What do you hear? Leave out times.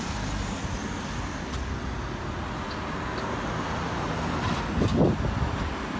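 Road traffic noise: a steady low rumble.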